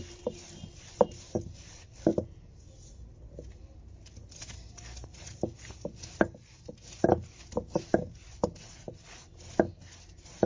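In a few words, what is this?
grinding stone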